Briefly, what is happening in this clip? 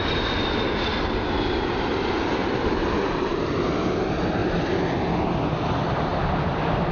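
A McDonnell Douglas MD-80-series airliner's two tail-mounted turbofans on landing approach.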